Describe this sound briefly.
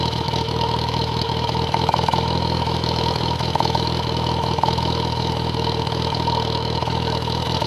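Rally car engine idling steadily.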